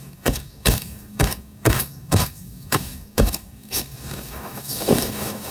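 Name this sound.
digging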